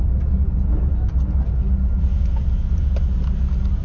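Coach bus engine idling at a stop, a steady low rumble heard from inside the passenger cabin, with scattered light clicks and knocks of passengers getting up.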